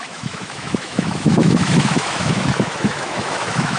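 Floodwater splashing and rushing as a bicycle rides through a flooded street, with wind buffeting the microphone. A burst of low buffeting and splashing about one and a half seconds in is the loudest part.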